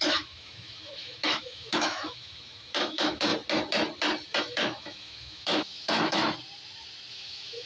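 A metal spatula knocking and scraping against a frying pan while a thick chicken liver masala is stir-fried (bhunai). There are a few single knocks, then a quick run of about four strokes a second, and three more strokes. After that only a faint steady sizzle of the masala frying in oil remains.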